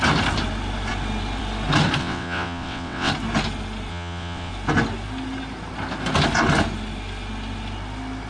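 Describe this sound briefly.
JCB tracked excavator's diesel engine running steadily under load while the steel bucket digs into earth and rubble.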